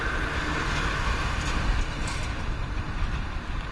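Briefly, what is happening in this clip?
Motorcycle riding along a highway in traffic: steady wind and road noise with the engine running underneath.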